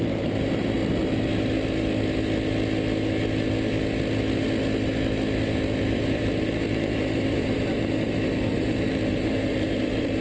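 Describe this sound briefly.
Go-kart's small engine running at a steady speed, heard from on board the kart, holding an even pitch throughout.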